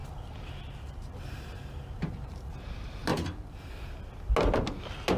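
A microwave oven being loaded into a pickup truck's bed: a couple of single sharp knocks, then a louder cluster of knocks and thuds about four and a half seconds in, over a low steady hum.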